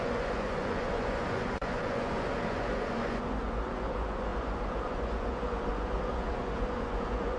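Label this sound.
gatling gun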